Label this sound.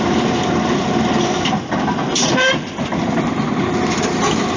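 pile drilling rig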